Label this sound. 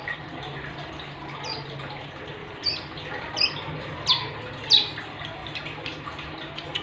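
prinia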